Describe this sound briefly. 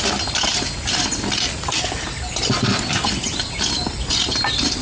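Scattered light clinks and knocks of cooking utensils, charcoal and a metal grill being handled, coming at an uneven pace.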